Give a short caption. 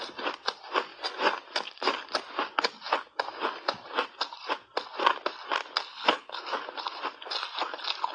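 Refrozen ice coated in matcha powder crunched and chewed in big mouthfuls, close up: a dense, irregular run of crackling crunches.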